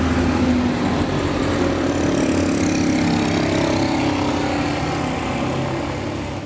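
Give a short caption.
Isuzu truck diesel engines pulling up a steep hill.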